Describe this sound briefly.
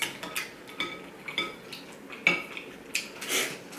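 Chopsticks and a ramen spoon clinking and scraping against a ceramic ramen bowl while eating, with a few louder slurps of noodles and broth.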